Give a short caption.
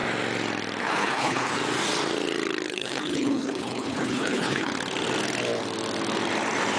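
Highway traffic passing at speed.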